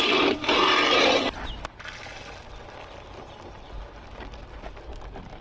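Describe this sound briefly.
A spoon or spatula scraping and stirring in a metal cooking pan, as sugar, water and food colour are mixed into syrup.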